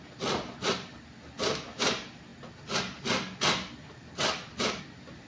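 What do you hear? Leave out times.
Orange peel being grated on a metal box grater for zest.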